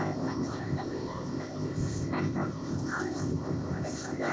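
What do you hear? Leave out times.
Blackpool tram running along its track, heard from inside the car.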